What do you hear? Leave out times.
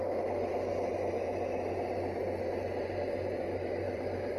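Large-scale model freight train rolling past on garden-railway track: a steady rumble and rattle of its metal wheels on the rails.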